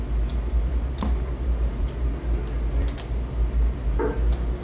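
A few light clicks of a metal ornament cap against the glass neck of a small ornament as it is fitted on, the sharpest about a second in, over a steady low hum.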